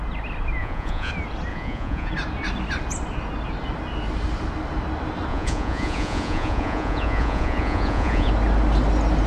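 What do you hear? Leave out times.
V/Line Sprinter diesel multiple unit approaching and slowing into the station: a low rumble and a steady diesel engine drone that grow louder as it comes up the platform.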